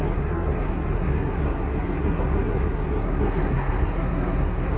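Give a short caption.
Class M9 diesel-electric locomotive's engine idling while stationary, a steady low running note with a fast even pulse.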